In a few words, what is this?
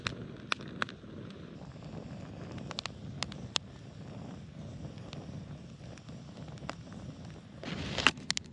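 campfire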